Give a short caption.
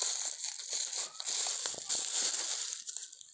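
Plastic bubble wrap crinkling and crackling as hands pull it off a flexible-leg gorilla tripod.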